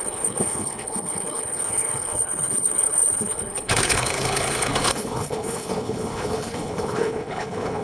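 Passenger train of LHB coaches running, with steady wheel-on-rail and wind noise from an open coach door. A short loud burst about three and a half seconds in is followed by a steadier running hum.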